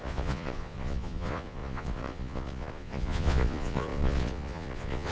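Mountain bike riding down a rocky forest trail: a fast, irregular clatter of the tyres, frame and drivetrain knocking over stones and roots, over a low rumble of jolts and wind on the bike-mounted action camera.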